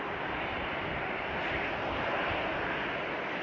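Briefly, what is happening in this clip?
Jet engines of an Airbus A350-900 taxiing, the Rolls-Royce Trent XWBs at low taxi power.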